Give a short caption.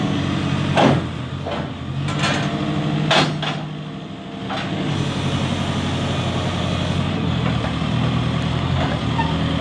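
The diesel engine of a JCB 535-140 telehandler running steadily while its boom is retracted and lowered.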